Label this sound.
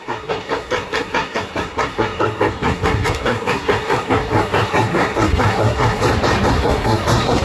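steam locomotive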